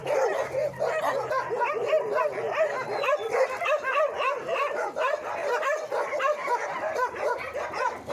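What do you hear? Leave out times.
Many dogs barking and yelping at once in an overlapping chorus.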